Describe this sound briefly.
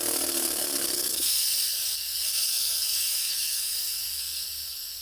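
Small compressed-air motor running on air from a homemade beer-can tank, with a hiss of air.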